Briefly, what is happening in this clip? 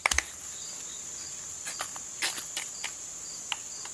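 Steel rod knocking and scraping casting sand out of a freshly poured aluminium casting.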